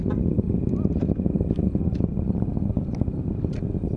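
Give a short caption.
Distant rumble of a SpaceX Falcon 9's first-stage engines after liftoff: a loud, steady, deep roar with scattered crackles through it.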